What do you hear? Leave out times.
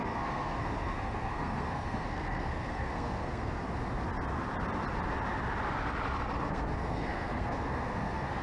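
Steady outdoor rumble of a slow-moving train of bilevel passenger cars rolling through the rail yard, mixed with passing road traffic, swelling a few times.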